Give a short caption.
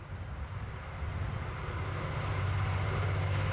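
V/Line N class EMD-powered diesel locomotive sounding two blasts on its multi-tone horn.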